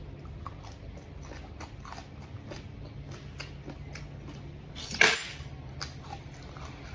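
Close-up chewing of a crisp raw green leaf: many small crunches and wet mouth clicks, with one louder, sharper noise a little past halfway.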